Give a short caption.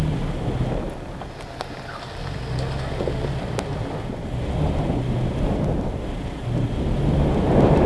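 2019 Toyota Tacoma engine running at low trail speed, with tyres rolling over dirt and gravel and wind buffeting the microphone.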